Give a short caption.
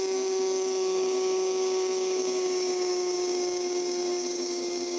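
The 1973 BMW R75/5 motorcycle with sidecar runs at road speed with a steady engine whine whose pitch sinks slowly.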